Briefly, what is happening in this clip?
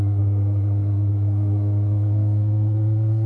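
Motorcycle engine running at road speed, its note climbing slowly.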